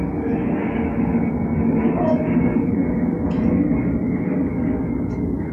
Cl. 53b Sur, Bogotá, Colombia - Interior apartamento bosa chicala
Recorded in the morning, with a cellphone in the interior of an apartment, everything seems in general as if you were on a fishbowl, something usual when you live on the first floor in the middle of other apartments. Still, you can hear the characteristic sound of airplanes, dogs, people, and cars.